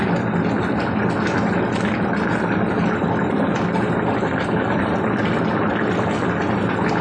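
Chicken curry with coconut milk and potatoes bubbling at a steady, vigorous boil in a pot.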